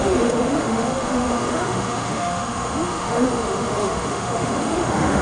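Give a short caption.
Indistinct voices in a large, echoing indoor hall.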